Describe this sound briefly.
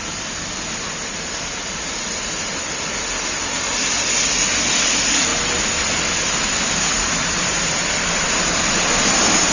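Steady rushing water noise of cars driving through a flooded road, their tyres spraying water.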